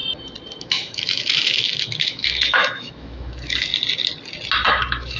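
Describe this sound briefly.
Crisp fried thattu vadai (rice-flour crackers) being broken and crumbled by hand, crackling and crunching.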